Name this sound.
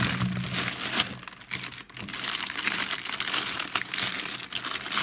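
plastic bag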